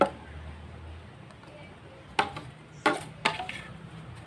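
Metal spoon clinking and scraping against a stainless-steel bowl as thick jam is scraped out. Four sharp clinks: one just after the start and three close together after about two and a half seconds.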